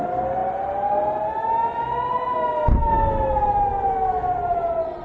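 Civil-defence air-raid siren wailing, its pitch rising slowly for about three seconds and then falling; it warns of incoming rocket fire. A low thump about two and a half seconds in.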